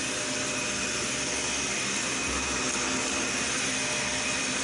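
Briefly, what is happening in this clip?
Dyson ball upright vacuum (a DC41 fitted with a DC65 Animal Complete cyclone pack and cleaner head) running steadily over carpet, a constant rush of suction with a high whine. Scattered little crunches and clicks as bits of rock salt are sucked up.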